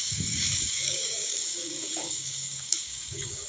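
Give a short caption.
Sliced onions sizzling gently in mustard oil in a non-stick frying pan over a low flame, softening rather than frying. A silicone spatula stirs them, with a few short scrapes and taps against the pan, and the sizzle fades slowly.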